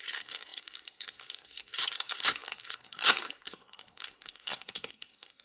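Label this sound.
card pack wrapper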